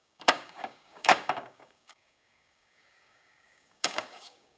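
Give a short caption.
Plastic Triceratops and Smilodon toy figures knocking against each other and against a plastic play mat: an irregular run of clacks and knocks.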